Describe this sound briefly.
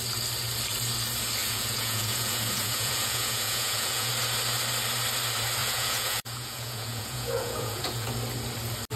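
Thin potato slices deep-frying in hot oil in a pot: a steady sizzling hiss that builds louder.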